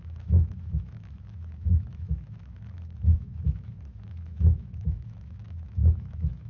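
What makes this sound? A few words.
soundtrack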